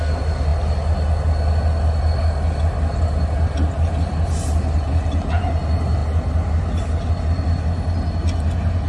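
Pair of Union Pacific diesel-electric locomotives running, a steady low engine rumble.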